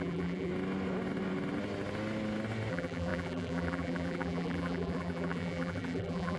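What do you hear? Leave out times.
Close-up onboard sound of a Rok Shifter kart's 125cc two-stroke engine running at low revs under light throttle, its pitch stepping up and down.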